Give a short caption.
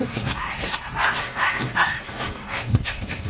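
Miniature pinschers whimpering, yipping and panting, stirred up by a robot vacuum.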